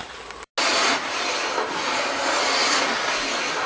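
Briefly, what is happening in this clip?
Hand plane shaving a wooden slab tabletop.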